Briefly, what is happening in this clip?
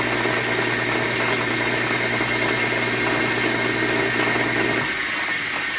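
Logan Model 200 metal lathe switched on, its electric motor and spindle running up to speed with a steady hum and a high whine.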